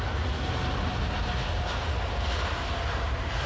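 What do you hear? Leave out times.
Jet engines of a Japan Airlines Boeing 787 running as it taxies: a steady, loud rush of jet noise over a deep rumble.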